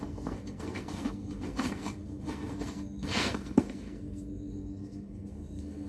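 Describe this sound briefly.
Nylon backpack fabric and straps rustling as they are handled and tucked away.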